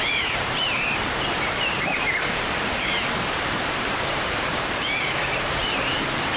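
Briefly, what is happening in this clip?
Outdoor bush ambience.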